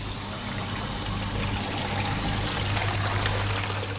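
Water pouring and splashing into a hydraulic bench's tank, over the steady hum of the bench's pump, growing a little louder past the middle as the flow rate is increased.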